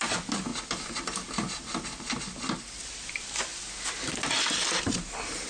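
Hands handling a wood-cased stereo receiver and tools on a workbench: scattered light clicks and knocks, a brief scraping rustle about two thirds of the way in, and two sharp clicks near the end.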